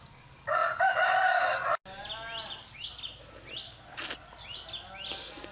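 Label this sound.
rooster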